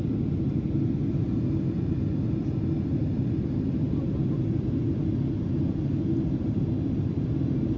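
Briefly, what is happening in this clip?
Steady low rumble of a Boeing 767-300ER in flight, engine and airflow noise heard inside the cabin from a window seat over the wing.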